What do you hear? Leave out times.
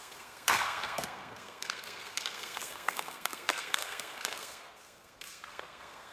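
Ice hockey skates carving and scraping on the ice, with a hockey stick clacking on pucks and several sharp cracks of pucks being shot.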